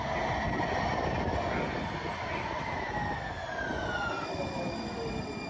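UTA TRAX light rail train pulling into the platform, its wheels rumbling on the rails. A whine falls steadily in pitch as it slows. It is loudest about half a second in as it draws alongside.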